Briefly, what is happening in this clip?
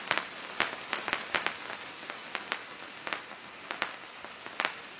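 Hand-held fountain firework (Bright Star Wizards Wand) burning, a steady hiss of spraying sparks laced with dense, rapid crackling pops.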